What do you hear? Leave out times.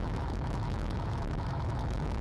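Wind buffeting and road rumble on a bicycle-mounted camera's microphone while riding, a loud, steady low rush with no break.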